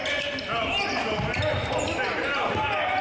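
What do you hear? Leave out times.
Basketballs bouncing on a hardwood gym floor during a full-court scrimmage. Constant overlapping voices from players and onlookers echo through the large gym.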